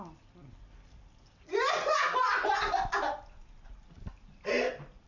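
Water pouring from a stainless steel kettle into a pot of cut potatoes, with voices and laughter over it.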